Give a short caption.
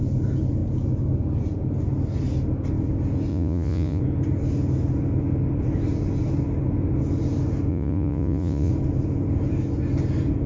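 Vehicle engine idling steadily, heard as a constant low hum from inside the cab.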